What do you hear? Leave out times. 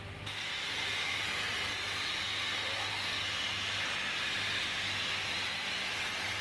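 Super Gun SG220 compressed-air vacuum blow gun running steadily with a loud air hiss, sucking plastic pellets off the floor into its cloth bag.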